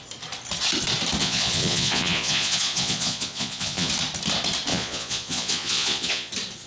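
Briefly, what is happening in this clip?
Several dogs' claws clicking and scrabbling rapidly on a hardwood floor as they scramble and tussle.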